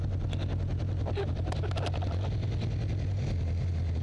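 Polaris RZR side-by-side's engine running steadily, a loud, even low drone, with a few light knocks and rattles about half a second and two seconds in.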